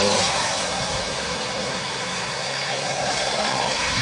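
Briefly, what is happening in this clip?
Motorbike engine running on a makeshift exhaust. Its note holds steady.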